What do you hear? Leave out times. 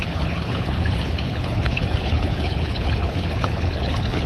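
Rain falling on a small garden pond, with a steady stream of water pouring and splashing into the water, and scattered sharper drips throughout.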